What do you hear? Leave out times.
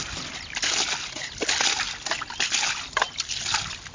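Shallow muddy water sloshing and trickling as hands dig in the wet mud.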